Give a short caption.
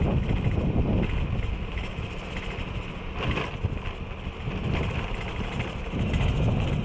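Wind buffeting the microphone of a camera on the move, over the steady running sound of a vehicle.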